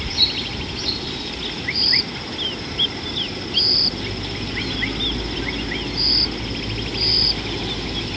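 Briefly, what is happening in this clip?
Natural bush ambience of insects and birds.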